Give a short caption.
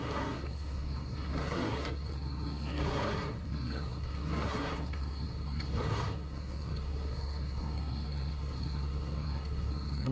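A tow truck's engine idling with a steady low rumble.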